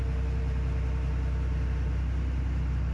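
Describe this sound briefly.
John Deere S660 combine's diesel engine running.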